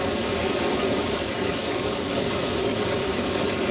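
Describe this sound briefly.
Hot-air balloon propane burners firing.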